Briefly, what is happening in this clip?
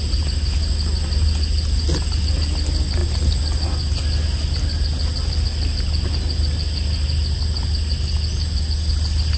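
Steady high-pitched drone of insects, two pitches held unbroken, over a low rumble.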